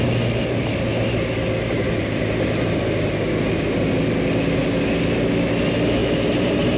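Dual-sport motorcycle engine running steadily while riding along a dirt road, with wind rumbling over the microphone.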